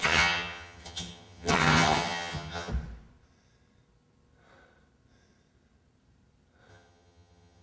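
Three loud bangs in quick succession: two big ones about a second and a half apart, then a smaller one, each dying away over about a second. After them the room goes nearly quiet.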